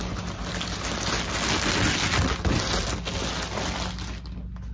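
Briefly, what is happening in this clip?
Plastic bubble mailer being handled and opened, crinkling and rustling with a crackle.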